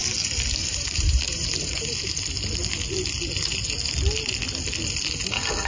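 Bacon frying in a pan, a steady sizzling hiss with fine crackles throughout.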